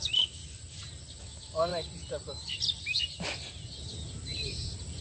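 Insects at a rural pond keep up a continuous high-pitched drone, with scattered short bird chirps above it. A brief voice is heard about two seconds in, and there is a single sharp click a little after halfway.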